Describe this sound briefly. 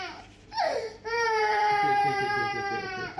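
A toddler crying hard while getting an injection in the arm.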